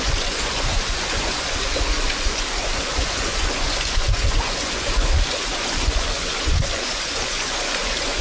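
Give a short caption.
Steady rushing hiss of a mountain stream running.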